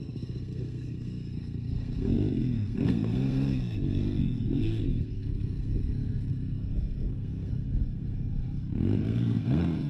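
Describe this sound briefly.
Dirt bike engine revving up and down as it is ridden over the track, its pitch rising and falling in repeated short bursts of throttle.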